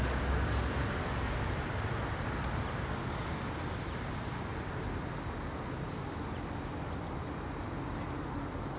Contención Island Day 38 outer east - Walking to the sounds of Contención Island Day 38 Thursday February 11th
The Poplars High Street Moorfield Little Moor Jesmond Dene Road Osborne Road Mitchel Avenue
Traffic slowed
by snow
and traffic lights
Women sit in cars
talking on phones
A long-tailed tit
flies across the road
pulling its tail behind it
A runner
running with care
England, United Kingdom, 11 February 2021, 10:04